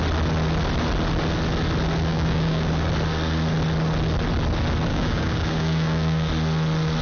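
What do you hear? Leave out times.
Lazair ultralight's twin engines running steadily at cruise in flight, one even engine note throughout.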